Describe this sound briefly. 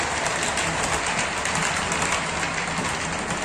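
HO-scale model train running along the track.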